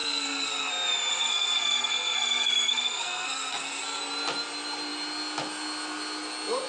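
Big Boss Swirlio frozen-fruit dessert maker's electric motor running with a steady whine while frozen fruit is pressed through it; the pitch sags slightly for a second or so about one and a half seconds in, and there are a few light knocks.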